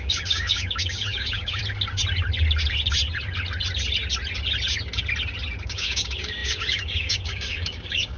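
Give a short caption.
Budgerigars chattering and chirping in a continuous busy warble.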